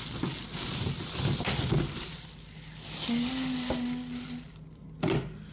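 Clear plastic packaging bag rustling and crinkling, with small handling knocks, as a coffee maker is pulled out of it; one sharp knock near the end is the loudest sound.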